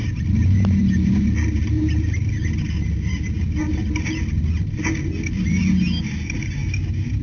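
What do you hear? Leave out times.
Ultra4 rock-racing car's engine running hard, revs rising and falling with the throttle, heard from inside the cockpit. A few sharp knocks come from the chassis over rough ground.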